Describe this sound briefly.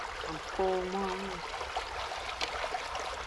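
Steady rushing of running water.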